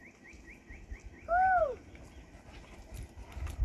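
A small bird sings a run of quick rising chirps, about four a second, that stops about a second in. Then comes one loud animal call, about half a second long, that rises and then falls in pitch.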